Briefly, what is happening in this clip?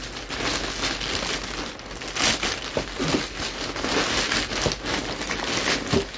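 Plastic courier mailer bag crinkling and rustling as hands pull it open and rummage inside, with a few louder sharp crackles.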